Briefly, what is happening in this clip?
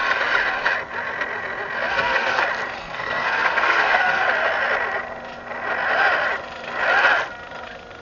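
Micro RC crawler's small electric motor and gearbox whining in several bursts with short pauses, the pitch wavering as the throttle is worked and the truck climbs over gravel and rocks.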